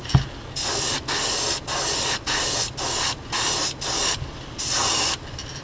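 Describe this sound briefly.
Airbrush hissing as it sprays gold paint in a run of short passes, the air cutting off briefly between them.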